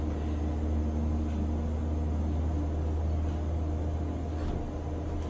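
Steady low rumble with a few faint clicks near the end.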